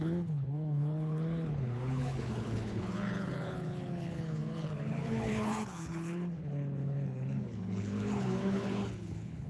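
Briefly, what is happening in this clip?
Folkrace cars racing on a gravel track, their engines revving hard. The pitch climbs and drops again and again through gear changes.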